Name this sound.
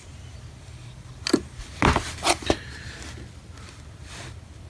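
radio speaker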